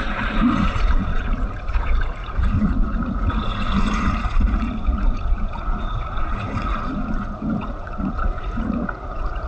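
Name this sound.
kayak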